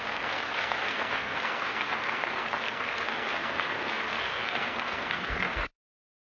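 Audience applauding steadily, cut off suddenly near the end.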